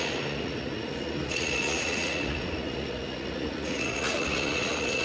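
Steady mechanical workshop noise from machinery running in an aircraft restoration hangar, with a thin high whine that comes and goes three times.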